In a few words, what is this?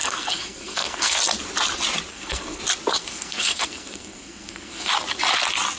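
footsteps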